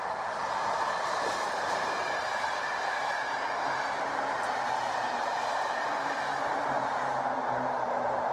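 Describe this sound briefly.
NMBS electric passenger train passing over a level crossing.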